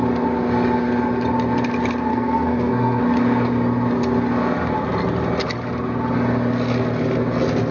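Shrimp trawler's deck machinery and engine running with a steady mechanical drone, one of its tones dropping out about four and a half seconds in, with scattered light ticks.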